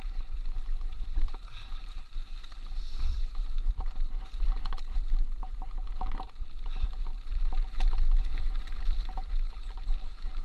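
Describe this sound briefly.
Wind rumbling on a chest-mounted action camera's microphone while a mountain bike descends fast on a bumpy dirt trail, with scattered knocks and rattles from the bike over the bumps.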